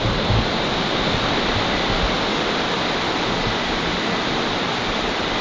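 Steady rush of the Rio Frio river flowing over rocks through the cave. A faint thin high tone joins in about one and a half seconds in.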